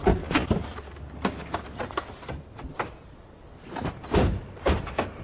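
A door being worked: an irregular string of clicks and knocks, with heavier thuds about four and four and a half seconds in, and the loudest knock near the end.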